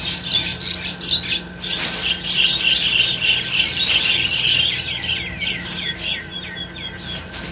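Small songbirds chirping and twittering in a fast run of short notes, densest through the middle and ending in quick falling notes. A few sharp crackles from dry leaf litter underfoot cut in.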